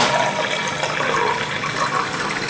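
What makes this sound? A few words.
water pouring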